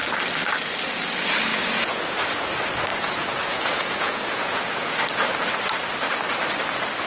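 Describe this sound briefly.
Typhoon wind and rain.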